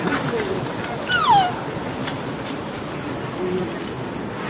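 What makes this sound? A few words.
monkey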